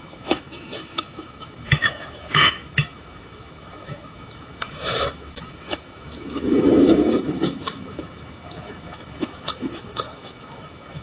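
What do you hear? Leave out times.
Metal forks clicking and scraping against a ceramic plate as noodles are picked up, with a few sharper clinks.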